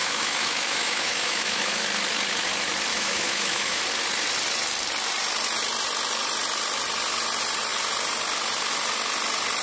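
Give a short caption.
Ryota electric jigsaw, modified with a long cloth-cutting knife blade, running steadily as it slices through a thick block of foam.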